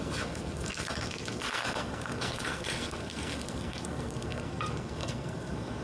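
Crunching and clinking of fuel being handled through the grate onto the burning lump charcoal in a Weber kettle grill, loudest about one and a half seconds in. Fainter scattered ticks and crackles follow.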